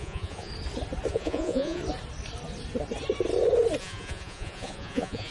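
Domestic pigeons cooing, three bouts of low, throaty coos a second or two apart, with brief higher chirps among them.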